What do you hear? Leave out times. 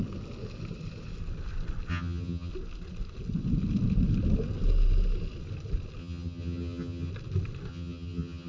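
Scuba diver's breathing heard underwater.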